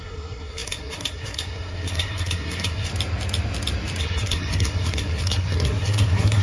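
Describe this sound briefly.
Amtrak GE P42DC diesel-electric locomotive leading a passenger train past at speed.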